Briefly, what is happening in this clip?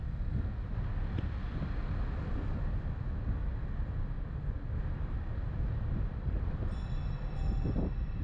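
Lucerne City Train, a rubber-tyred road tourist train, heard from aboard as it drives: a steady low running rumble.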